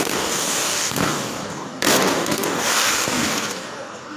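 Aerial fireworks bursting overhead: a loud bang about two seconds in, with smaller ones before it, each trailing off into crackling and sharp pops that die away near the end.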